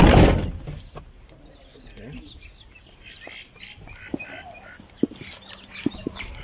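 A car door shutting with one heavy thud about half a second in, followed by faint birdsong and a few light clicks.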